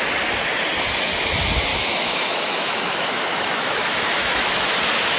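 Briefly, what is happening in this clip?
Waterfall and stream water rushing steadily as an even hiss whose tone drifts slowly.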